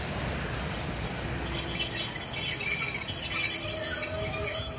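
Freight train of silo tank wagons rolling past, a low rumble of wheels on rail under a steady high-pitched wheel squeal, with shorter squeals coming and going in the second half.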